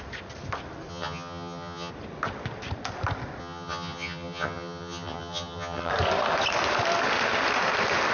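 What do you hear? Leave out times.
Table tennis rally.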